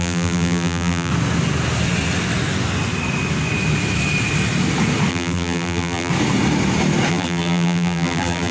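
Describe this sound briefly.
KfW i9000 electric multiple unit (KRL commuter train) passing on the track, its wheels running on the rails.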